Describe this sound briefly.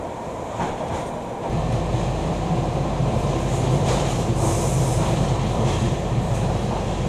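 London Underground D Stock train heard from inside the carriage while running: a steady rumble of wheels on rail, with some clicking from the track.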